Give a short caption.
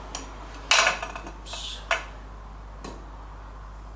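Irregular metallic clinks and clatter as a Gunson compression tester's hose fitting and gauge are handled and screwed by hand into a spark plug hole.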